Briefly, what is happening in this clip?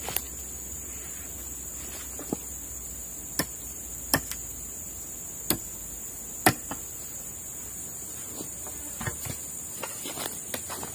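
Steady high drone of forest insects, with about a dozen sharp clicks spaced irregularly as the wooden pole frame is worked by hand.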